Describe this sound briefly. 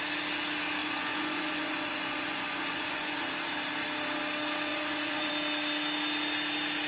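WS-L1516S CNC wood lathe running: its cutter spindle motors whine steadily while the cutters rasp spiral grooves into turning wooden balusters.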